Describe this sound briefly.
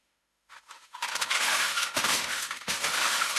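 Crushed aluminium drink cans clattering and crinkling against each other as they are scooped up by the handful.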